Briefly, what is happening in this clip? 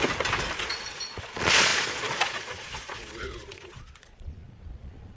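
Wind buffeting the microphone in low gusts.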